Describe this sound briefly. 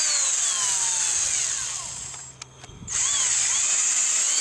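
Power drill with a socket bit driving hex-head screws through a metal fence bracket into a wooden rail. A short blip.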